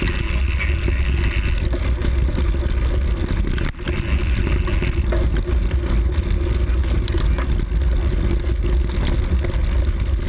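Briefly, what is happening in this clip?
Steady low rumble of travel noise from a camera moving along a grassy forest track.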